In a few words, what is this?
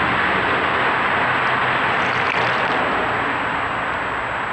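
vehicle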